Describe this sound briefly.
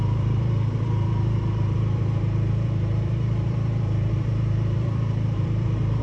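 Bajaj-M 10000 PS 10 kVA petrol generator engine running steadily and loudly.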